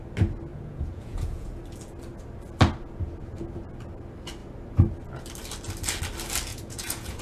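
Foil wrapper of a Panini Select trading-card pack being handled and torn open: a few sharp crackles, then a couple of seconds of dense crinkling near the end as the pack is ripped and the cards pulled out.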